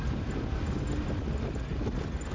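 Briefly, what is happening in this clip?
A vehicle driving on an unpaved gravel road: a steady rumble of engine and tyres, with wind noise on the microphone.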